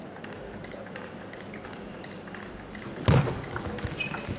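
Table tennis rally: faint ticks of the ball, then one loud sharp crack of a hard racket hit about three seconds in, followed by quicker light ticks as play goes on.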